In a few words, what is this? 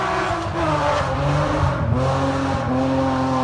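rally car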